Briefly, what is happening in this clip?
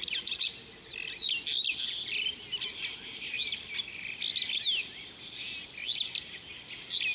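Steady, unbroken high-pitched insect drone with many short bird chirps and whistles over it, coming thick and fast.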